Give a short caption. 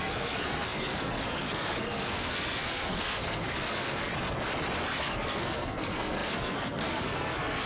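Thunderstorm wind blowing across the microphone: a loud, steady rushing noise.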